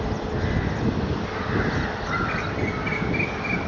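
An approaching electric-locomotive-hauled passenger train, its wheels rumbling steadily on the track. Birds call over it, with crow-like caws and small chirps, and a thin high tone is held for about a second and a half past the middle.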